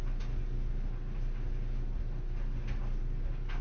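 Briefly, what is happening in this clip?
GE Spacemaker DSKS333E clothes dryer running, a steady low hum from the motor and turning drum. Over it come irregular sharp clicks and scrapes as a jeans button and zipper catch on the metal drum.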